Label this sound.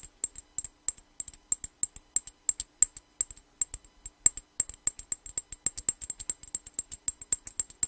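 glass tapping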